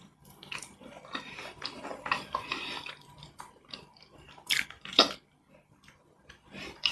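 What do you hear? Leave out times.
Close-up eating sounds of a person eating smoked catfish curry and rice by hand: wet chewing, lip smacks and mouth clicks, and sucking on her fingers.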